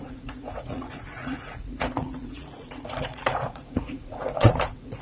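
Rolled newspaper tubes rustling, scraping and clicking against each other as a tube is worked in among the woven uprights, in irregular small noises over a faint steady hum.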